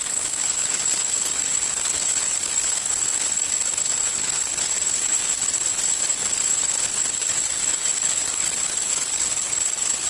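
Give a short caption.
Steady static hiss with a thin, steady high-pitched tone running under it, the noise of an analog FPV video link's audio channel.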